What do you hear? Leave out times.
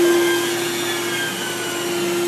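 Carpet extractor's vacuum running steadily as the cleaning wand is worked over carpet.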